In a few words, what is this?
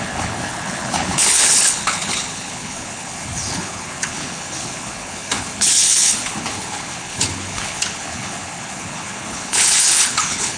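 converting machine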